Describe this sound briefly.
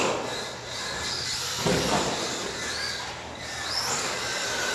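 Kyosho RT6 electric stadium truck (Trinity D4 brushless motor) running laps on carpet. Its motor whine rises and falls in pitch with the throttle, broken by about five sharp knocks as it lands off jumps.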